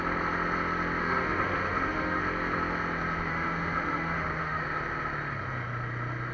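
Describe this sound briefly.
Kymco MXU 300 ATV's single-cylinder four-stroke engine running under way, its pitch dipping and picking up again several times as the throttle is eased and reopened.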